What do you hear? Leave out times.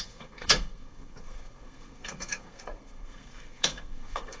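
Hand ratchet wrench clicking in short runs as the nuts holding a car battery tray are tightened, with metallic clinks of the tool against the tray.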